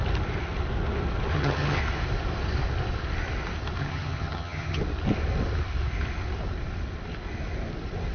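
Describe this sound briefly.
Steady low wind rumble on the microphone, mixed with tyre noise from a mountain bike rolling along a gravel campsite lane, with faint scattered ticks of grit and rattle.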